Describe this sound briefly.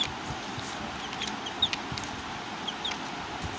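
Baby chicks peeping: scattered short, high peeps.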